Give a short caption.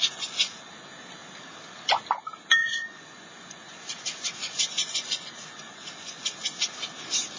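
Watercolor crayon scribbled back and forth on paper.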